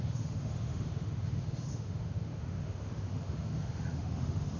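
Steady low rumble of outdoor background noise, with a few short high-pitched calls: one about a third of a second in, one near two seconds, and another near the end.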